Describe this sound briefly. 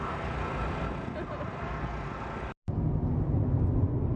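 Steady outdoor noise aboard a boat, with faint distant voices. After an abrupt cut it becomes the louder low rumble of road noise inside a moving car.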